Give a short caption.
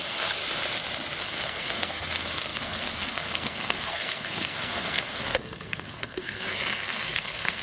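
Fish steaks frying in hot oil in a kadai: a loud, dense sizzle that starts suddenly as the fish goes into the oil.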